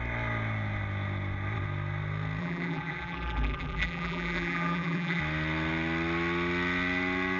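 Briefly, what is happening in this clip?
Racing motorcycle engine at full race pace, recorded from a camera on the bike's tail: it holds nearly steady high revs with a few sudden quick flicks in pitch.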